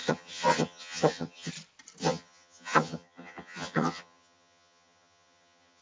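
A quick, irregular run of about a dozen crunching knocks over some four seconds.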